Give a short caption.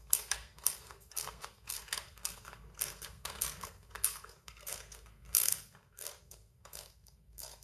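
Socket ratchet clicking in short irregular runs as a bolt on the radiator mount is worked loose.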